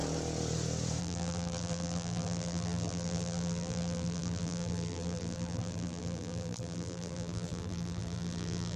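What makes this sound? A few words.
vehicle engine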